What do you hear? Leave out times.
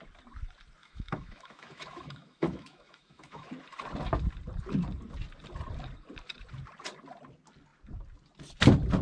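Irregular knocks, thumps and clatter on the deck of a small fibreglass fishing boat.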